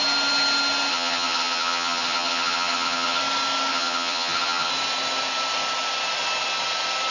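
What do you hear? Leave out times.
Cordless drill running steadily, turning a tip-up's spool through a deep-well socket to wind fishing line onto it. It comes up to speed at once.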